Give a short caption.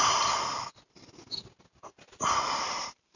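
A person breathing out heavily close to the microphone, four long breaths.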